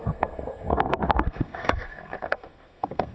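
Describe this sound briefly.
Muffled underwater sound of a camera lowered from a kayak.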